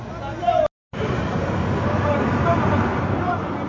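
Outdoor street noise with people's voices, broken by a sudden short silence about a second in where the footage is cut; after it a louder, steady noisy background with faint voices runs on.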